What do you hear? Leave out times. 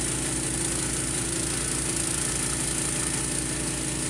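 Honda HSS1332 two-stage snowblower's single-cylinder engine running steadily under load while clearing snow. It grows a little quieter as the machine moves away.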